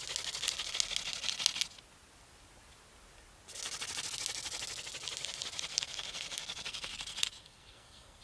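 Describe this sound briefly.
Hand-drill friction fire: a wooden spindle spun back and forth between the palms, grinding in a wooden hearth board with a rapid rasping.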